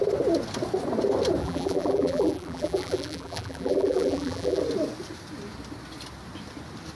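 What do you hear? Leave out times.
Domestic pigeons cooing in repeated rolling bursts, with a few sharp clicks.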